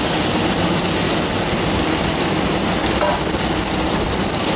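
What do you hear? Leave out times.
Shelled mussels sizzling in hot oil in a steel wok.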